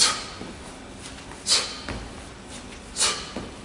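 Sharp, hissing breaths forced out with each kettlebell swing, three of them about a second and a half apart, each fading quickly, with a couple of soft thuds between them.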